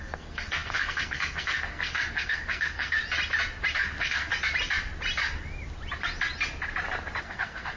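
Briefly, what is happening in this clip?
A flock of chachalacas calling.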